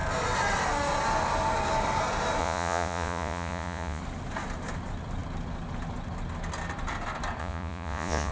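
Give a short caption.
Diesel engines of a Hyundai excavator and a stationary UD Nissan V8 dump truck running steadily.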